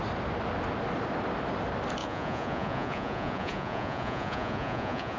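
Steady road-traffic noise, a constant even rumble and hiss with no break, with a few faint ticks scattered through it.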